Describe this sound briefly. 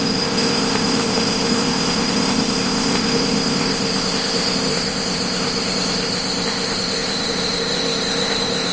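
Cabin noise of a Cessna 172N Skyhawk in level flight: its four-cylinder Lycoming engine and propeller running steadily under a strong airflow hiss.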